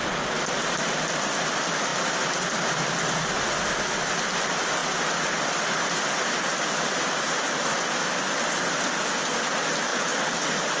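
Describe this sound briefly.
Heavy rain falling steadily onto corrugated metal roofs.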